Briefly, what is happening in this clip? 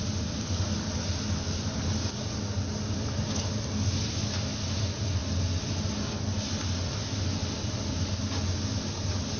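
Food sizzling over high heat: a steady hiss over a low machine hum, with a few faint clicks.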